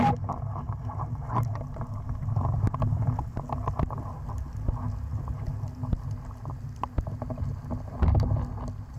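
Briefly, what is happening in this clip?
Underwater sound picked up through an action camera's waterproof housing while a free diver swims with a speargun: a steady low rumble of water moving over the housing, with scattered sharp clicks. A few louder rushing bursts stand out.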